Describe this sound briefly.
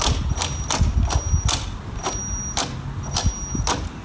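Axial SCX10 II RC crawler stalled with power applied.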